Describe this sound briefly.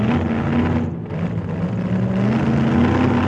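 A car engine accelerating.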